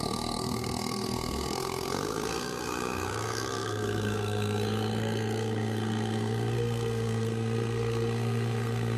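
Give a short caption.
A homemade boat's 250cc two-stroke engine running through its refitted exhaust muffler.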